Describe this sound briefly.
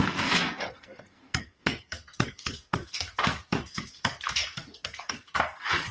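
Small pick-ended hammer chipping into the face of a damaged brick to recess it for a cut brick slip: rapid, irregular sharp strikes of steel on brick.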